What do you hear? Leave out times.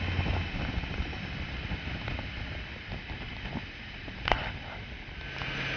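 Outboard engines of a SeaVee center-console boat running at speed, mixed with rushing wind and water.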